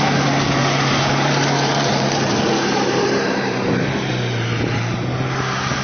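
Second-generation Mitsubishi Pajero's engine running hard as the 4x4 churns through deep mud, a steady engine note under a broad rushing noise. About three and a half seconds in, the engine note drops lower, and the sound grows fainter as the vehicle pulls away.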